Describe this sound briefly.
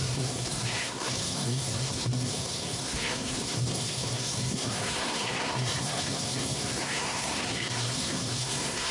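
Top-loading washing machine running with its tub full of water: steady water sloshing and running over a pulsing motor hum, with a few sharp clicks or knocks. The owner takes the noise for a sign that the machine is broken.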